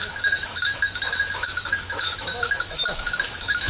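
Small hunting bells on springer spaniels' collars jingling in quick, irregular strikes as the dogs run and search through the undergrowth.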